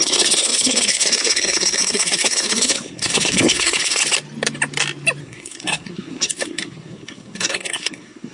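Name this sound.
hand saw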